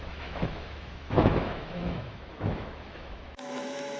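A few soft thumps and rustles over a low rumble, the loudest about one and a half seconds in; near the end a steady hum starts.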